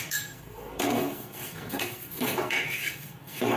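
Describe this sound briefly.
A metal spatula stirring and scraping flaxseeds as they dry-roast in a metal frying pan.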